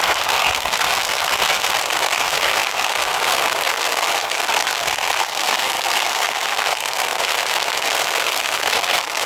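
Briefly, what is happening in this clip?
Heavy rain pouring down in a steady hiss with close crackling drops.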